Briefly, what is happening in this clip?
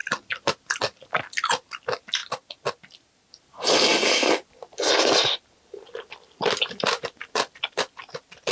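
Close-miked mouth sounds of someone eating ramyeon: a run of quick wet chewing clicks.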